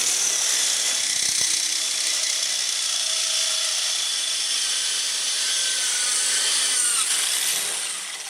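Electric hand drill running at full speed, turning a long spindle shaft through a bearing block on a homemade drilling machine. A steady high whine that starts suddenly and winds down near the end as the drill is let go.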